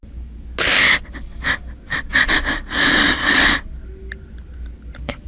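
A woman crying: a sharp, loud breath about half a second in, then short sniffs and shaky breaths, with a longer breathy sob around two and a half seconds in.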